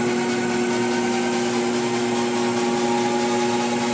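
Sherline 4400 lathe's motor and spindle running with no cut, a steady hum with a fainter whine that rises slowly in pitch as the speed is turned up from about 800 to about 1000 rpm.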